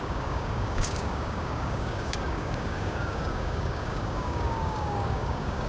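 Fast river current rushing steadily, with a few light clicks. A faint tone slides slowly down in pitch in the middle.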